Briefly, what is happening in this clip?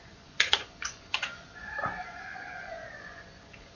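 Computer keyboard keystrokes.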